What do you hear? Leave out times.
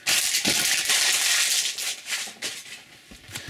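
Panini sticker packets being torn open and crinkled by hand, with loose stickers rustling.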